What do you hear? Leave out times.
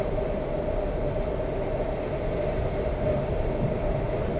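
ED4M electric multiple unit running at steady speed, heard from inside a passenger car.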